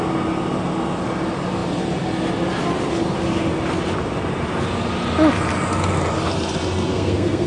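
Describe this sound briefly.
An engine running steadily in the background, a low, even hum with no change in pitch.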